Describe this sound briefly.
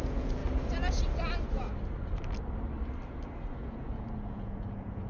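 BMW E36 320i's inline-six engine heard from inside the cabin under hard driving, its note rising and falling repeatedly as it accelerates and changes gear, over steady road noise.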